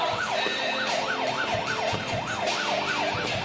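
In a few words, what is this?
siren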